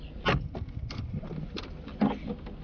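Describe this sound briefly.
A few sharp knocks and clatters.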